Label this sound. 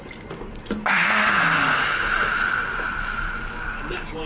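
exhale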